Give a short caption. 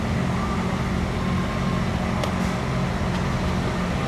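Steady low drone of a running engine with an even hum, under the faint chatter of people.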